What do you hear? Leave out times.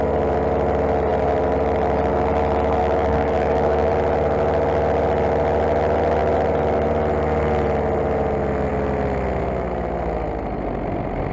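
Paramotor engine running steadily under power in flight.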